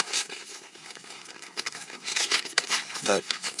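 Plastic shrink wrap crinkling and tearing as a sealed box of trading card packs is unwrapped, in irregular rustles.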